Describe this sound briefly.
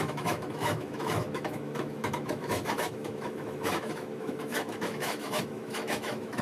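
Long-handled scraper rasping old foam off a fiberglass boat hull bottom in quick, irregular strokes, with a couple of short pauses, over a steady low hum.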